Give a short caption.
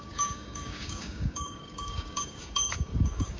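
Small metal bell on a young bull's neck clinking irregularly as the animal shifts about.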